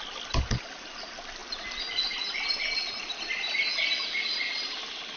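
Two sharp clicks close together, about half a second in, like a button being clicked. Then faint, repeated high-pitched chirping calls over a soft hiss.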